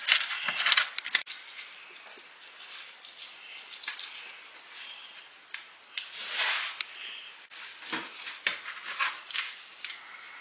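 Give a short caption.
Kitchen work noises: scattered light clicks, taps and short scraping swishes of a brush and utensils against a roasting pan as glaze is brushed onto ribs.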